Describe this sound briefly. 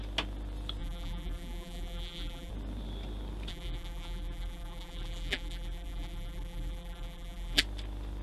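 Scattered sharp clicks and ticks of small plastic kit parts and hand tools being handled on a workbench, about ten in all at irregular intervals.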